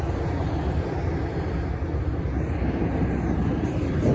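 Steady low rumble of street traffic passing by.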